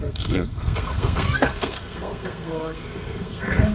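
Low, steady engine rumble of a game-drive vehicle running, with brief voices over it.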